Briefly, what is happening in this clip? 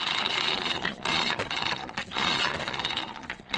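Anchor chain rattling over a boat's bow roller as the anchor is hauled up by hand.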